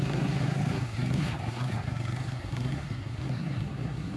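ATV (quad bike) engine running as it drives through mud. The engine note dips briefly about a second in, picks up again, then runs a little quieter as the ATV pulls away.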